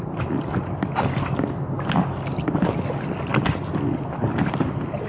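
Small choppy waves lapping and slapping against the inflatable kayak's hull in short, irregular splashes, over steady wind noise on the microphone.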